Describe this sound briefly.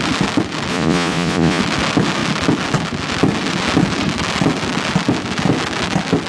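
A 50-shot, 2-inch fireworks display cake firing a rapid run of shots, each shell going up on a tail and bursting, with the silver crackle stars crackling between the bangs.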